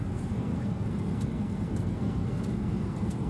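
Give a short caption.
Steady low roar inside the cabin of a Boeing 737-800 on final approach with flaps extended: its CFM56 engines and the airflow over the airframe.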